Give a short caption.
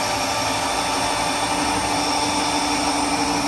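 Power drill boring a hole through a car's trunk lid for a rear wing mount.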